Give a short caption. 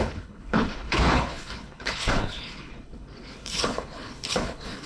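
Kitchen clatter.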